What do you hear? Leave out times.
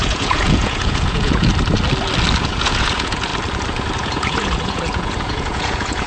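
Fish-feed pellets pattering onto river water as they are poured from a plastic bag, over a steady wash of water noise with a low rumble and small surface splashes from feeding fish.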